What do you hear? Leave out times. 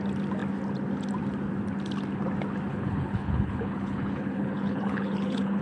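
Steady outdoor river ambience: a constant hiss of water and wind under an unbroken low hum, with a few faint clicks scattered through it.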